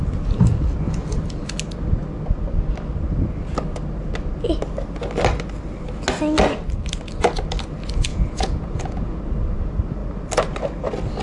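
A vinyl decal being peeled from its backing and pressed onto an RC truck's plastic body shell by hand: scattered small clicks, crinkles and taps, the loudest about six seconds in, over a steady low hum.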